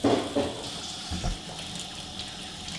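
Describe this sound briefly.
Kitchen faucet running into a sink as hands are washed under it.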